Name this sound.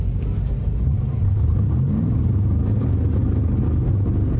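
engine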